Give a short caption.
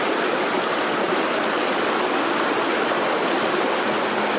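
Steady rush of river water running over stones, its tone shifting abruptly a few times.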